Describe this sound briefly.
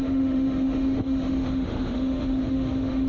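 Jet ski engine running at a steady throttle, a constant hum, with wind noise on the microphone.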